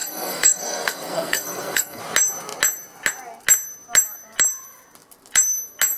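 Hand hammer striking steel on a small steel anvil block, forging an arrowhead: a steady run of sharp blows, about two a second, many with a high metallic ring. There is a short pause in the rhythm about four and a half seconds in.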